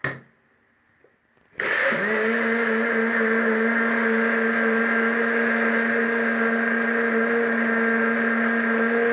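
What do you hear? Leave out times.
A single knock.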